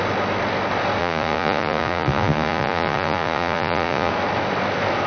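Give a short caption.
Steady mechanical hum and rushing noise of a floor-standing air-conditioning unit running in a hall, with a couple of faint knocks.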